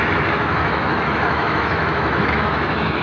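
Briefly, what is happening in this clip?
Concrete mixer machine with lift running steadily: its engine and turning drum make a loud, constant mechanical noise.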